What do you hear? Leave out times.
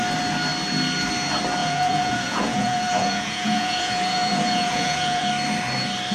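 Stick vacuum cleaner running on carpet, a steady motor whine over the rush of suction, with a few light knocks along the way.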